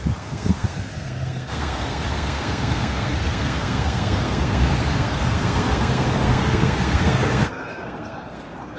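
Outdoor city ambience: a steady rush of traffic and wind on the microphone, growing louder, then cutting off suddenly about seven and a half seconds in to a quieter background with faint voices.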